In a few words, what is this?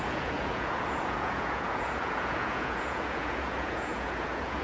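ambient noise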